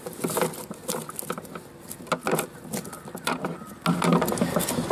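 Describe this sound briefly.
Live prawns flicking and jumping in a shallow plastic crate of water, a rapid, irregular patter of small clicks and splashes against the plastic.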